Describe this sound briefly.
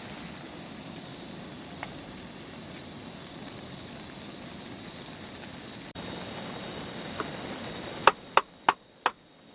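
Ramen noodles and water simmering and sizzling on a cast-iron griddle over a camp stove, a steady hiss.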